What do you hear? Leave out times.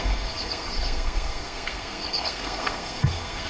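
Scattered knocks and clinks of containers being handled beside a plastic drum.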